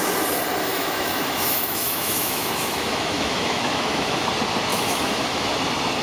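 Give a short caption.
A freight train of container wagons, headed by an EF66-100 series electric locomotive, rolls past at speed. The wheels make a steady rumble on the rails, with faint squealing tones and scattered sharp clicks.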